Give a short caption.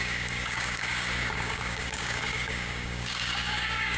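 Inline hockey in play: scattered clacks of sticks and puck over the rolling of skate wheels, with players' voices calling out.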